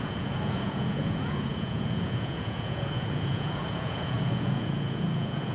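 Elevated BTS Skytrain running on the viaduct overhead: a steady high whine over a deep rumble, mixed with street traffic.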